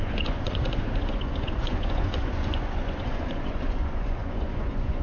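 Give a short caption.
Wind buffeting the microphone over the rumble of bicycle tyres rolling on brick paving, with scattered light clicks and rattles.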